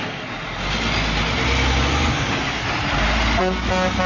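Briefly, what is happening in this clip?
Heavy diesel trucks running and pulling away, their engine sound swelling and fading several times.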